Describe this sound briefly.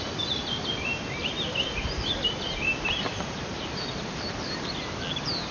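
Small birds chirping and calling with many short chirps and trills, over a steady low hum of outdoor background noise.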